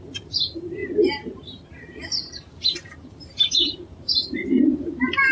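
Pigeon cooing low several times, with small birds chirping in the background.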